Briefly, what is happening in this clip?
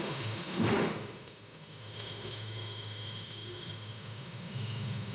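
Pieces of pointed gourd dropped into hot ghee in a frying pan, sizzling.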